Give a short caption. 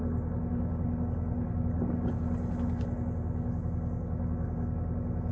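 Marine engine running steadily at a constant speed.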